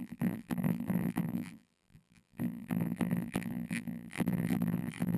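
A kitten's tongue and fur licking and rubbing directly on a GoPro camera's lens housing: close, loud scraping and clicking in two bursts, with a short break about two seconds in.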